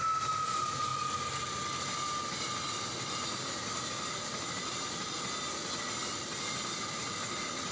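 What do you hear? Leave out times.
Freight train of flat wagons rolling past at close range: a loud, steady rumble and rattle of wheels on rail.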